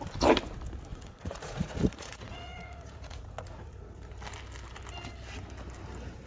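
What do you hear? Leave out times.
Domestic cats begging for food.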